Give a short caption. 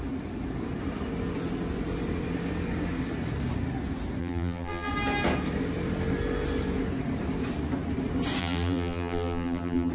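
Steady low drone of a restaurant kitchen's extractor hood and gas shawarma broiler.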